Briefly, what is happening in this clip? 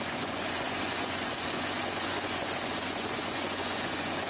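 Modified pulling tractor's big engine idling steadily.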